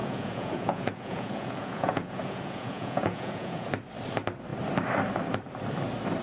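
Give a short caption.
Fireworks display.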